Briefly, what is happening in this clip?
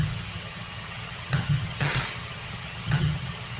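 Scattered soft computer-keyboard clicks and light thumps, about a dozen, irregularly spaced, as stock charts are switched, over a low steady hum.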